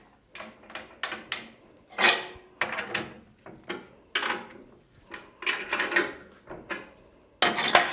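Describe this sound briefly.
Irregular knocks and clunks as the wood blank is handled on a bowl coring machine.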